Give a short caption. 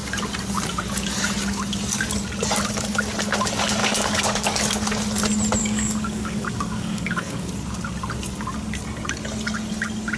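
Shallow swamp water splashing, dripping and trickling around hunters standing in flooded timber, with scattered light clicks and knocks. A steady low hum runs underneath.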